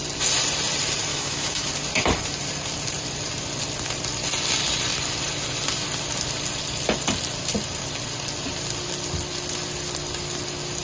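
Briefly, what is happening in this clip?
Egg-battered potato fritters frying in hot oil.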